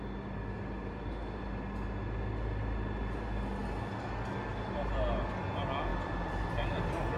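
Steady machinery hum and low rumble from running factory equipment, with no sudden sounds.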